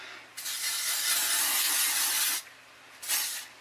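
Aerosol can of L'Oréal Paris Studio Line Fix & Style anti-frizz fixing spray hissing onto hair: one long burst of about two seconds, then a short burst near the end.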